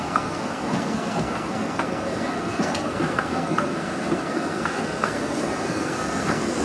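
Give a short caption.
Green Basel BVB tram with a trailer car rolling past close by: a steady rumble of steel wheels on street track, with a string of short, sharp ticks from the wheels and rails.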